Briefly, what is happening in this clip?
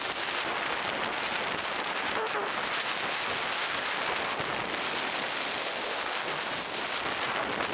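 Steady rushing hiss of snow sliding under a moving snowboard and wind buffeting the microphone, as the camera rides down a packed snow slope close beside a snowboarder.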